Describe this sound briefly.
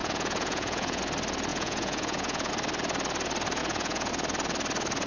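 Helicopter in flight heard from inside the cabin: loud, steady rotor and engine noise.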